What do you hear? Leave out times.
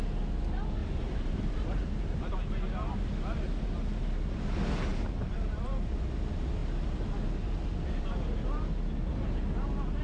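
Steady, loud drone of a jump plane's engine and rushing air heard from inside the cabin, with wind buffeting the microphone.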